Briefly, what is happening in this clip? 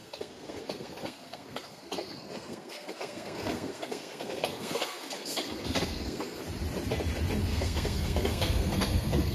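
Diesel freight train of the Iowa Northern Railway passing over a grade crossing, wheels clattering over the rail joints.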